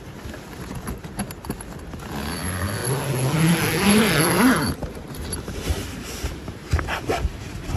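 Sleeping bag and tent fabric rustling as a person stirs awake, with a drawn-out sleepy groan about halfway through, then a tent zipper pulled open in several short rasps near the end.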